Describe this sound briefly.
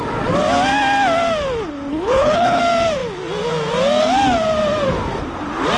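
FPV freestyle quadcopter's brushless motors and propellers whining, the pitch sweeping up and down constantly with the throttle through flips and dives.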